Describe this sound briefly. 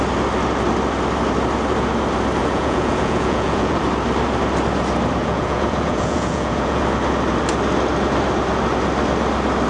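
Electric multiple-unit passenger train pulling slowly past, a steady, even rumble.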